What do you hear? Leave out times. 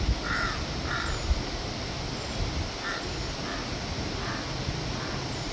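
Crows cawing in runs of three to five short, harsh caws.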